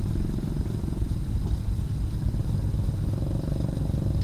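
A steady low rumble with a fine rapid pulsing to it, with a faint steady high-pitched whine above it.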